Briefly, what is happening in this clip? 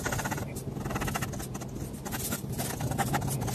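Pen nib scratching across paper in many quick, irregular strokes while sketching.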